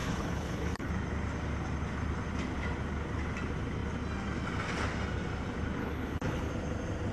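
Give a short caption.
Steady low mechanical rumble and hum.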